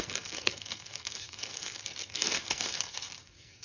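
Clear plastic packaging crinkling as it is handled, a busy run of crackles that stops for a moment near the end.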